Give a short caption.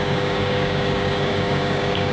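Room tone.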